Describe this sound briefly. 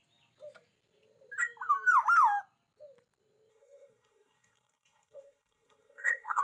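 Caged black-naped oriole singing.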